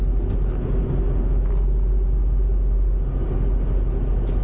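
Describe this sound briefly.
Semi truck's diesel engine running steadily under way, heard inside the cab: a deep, even rumble with a constant hum over it.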